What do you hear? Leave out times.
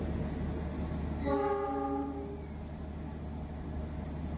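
Train horn.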